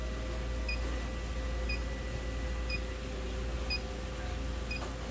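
Refrigerant leak detector beeping at its slow idle rate, one short high beep about every second, over a steady low hum: the detector is picking up no refrigerant.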